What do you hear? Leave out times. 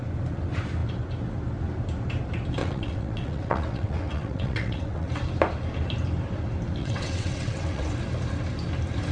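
Pieces of meat sizzling as they fry in hot oil in a nonstick pot, stirred with a wooden spoon.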